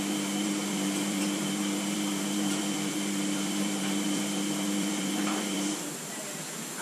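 Hair dryer on its low setting running steadily with a hum and airy hiss, switched off abruptly about six seconds in. It is warming a vinyl sticker so the sticker moulds to the drone's plastic.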